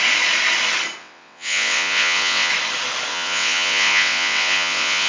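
Hydraulic pump of a 1/14-scale JDMODEL EC360 V2 RC excavator, which has no sound module, running with a steady whine as the boom and bucket are worked. It cuts out for about half a second a little over half a second in, then runs again.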